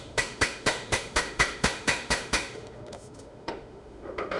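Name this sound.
torch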